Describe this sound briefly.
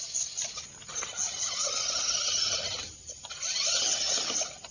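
Small electric motors and gearboxes of toy RC rock crawler trucks whining in stop-start runs, the pitch rising and falling with the throttle as they are driven over grass.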